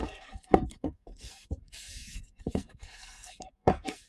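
Cloth wiping and rubbing a wooden galley cupboard door being cleaned with sugar soap, in short hissy strokes. The wooden door knocks against the slatted teak table, sharply right at the start and with lighter knocks and clatters as it is turned and moved.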